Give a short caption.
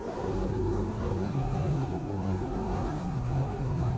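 Yamaha R15M's single-cylinder engine through an aftermarket Akrapovic exhaust while riding, its pitch rising and falling repeatedly as the bike accelerates and eases off.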